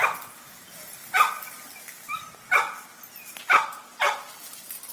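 Pit bull barking: about five loud, short barks at uneven intervals, with a smaller one between them.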